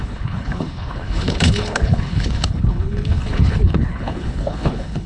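Wind on the microphone and sea noise on open water around a fishing kayak, with a few sharp knocks and clicks of gear; the loudest knock comes about four seconds in.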